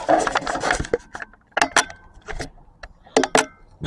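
Handling noise from a small camera being picked up and moved: rustling and clattering knocks for the first second, then a few sharp clicks about two seconds in and a quick cluster of knocks near the end.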